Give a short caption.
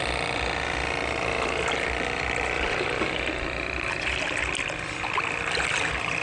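Shallow seawater sloshing and trickling around someone wading over rocks.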